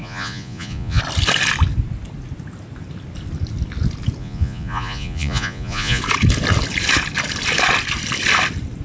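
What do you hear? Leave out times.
Hands and feet working through shallow muddy water.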